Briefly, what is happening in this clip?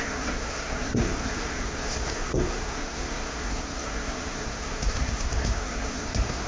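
Clicks and knocks at a computer desk.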